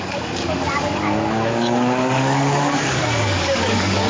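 A car's engine driving past on the road, its pitch rising and then falling away as it goes by.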